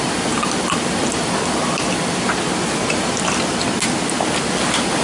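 A person chewing close to the microphone: scattered small, wet mouth clicks over a faint steady hiss.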